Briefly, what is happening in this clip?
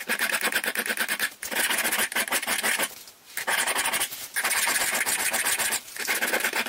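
Hand file rasping across the rusty steel head of an old Finnish smith's hammer held in a vise, filing off rust and pitting.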